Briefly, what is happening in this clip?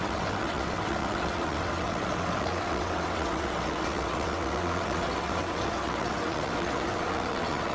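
1961 Farmall 504 tractor engine idling steadily, warming up after a cold start.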